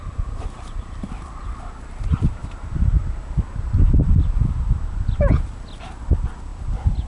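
A Pharaoh hound and a Bengal cat playing on grass: irregular dull thumps and scuffling as they move, with one short pitched yelp about five and a half seconds in.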